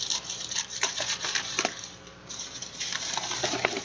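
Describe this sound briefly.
Plastic bubble-lined mailer crinkling and rustling as it is cut open with scissors and handled, with scattered sharp snips and clicks.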